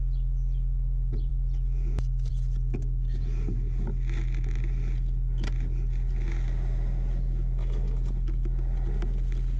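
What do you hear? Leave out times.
A steady low rumbling hum runs underneath light clicks, taps and scrapes of hands working a new timing belt onto the sprockets of a 3.5L V6 engine.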